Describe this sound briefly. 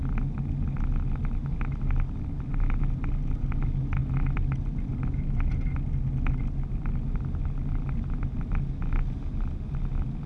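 Engine and road noise of a car or truck driving at highway speed, heard from inside the cab: a steady low drone with frequent light clicks and rattles.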